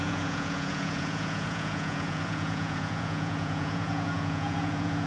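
Asphalt paver's diesel engine running at a steady, even pitch.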